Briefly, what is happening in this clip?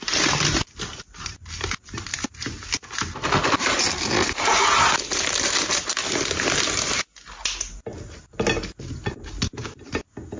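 Plastic chocolate-bar wrappers crinkling and rustling as the packets are handled and set down one after another on a ceramic platter, with light clicks and taps between the rustles.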